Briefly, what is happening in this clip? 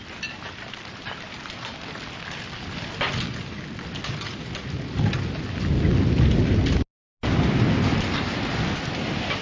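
Rain falling hard during a severe thunderstorm, full of sharp ticks of drops striking the roof and gutters.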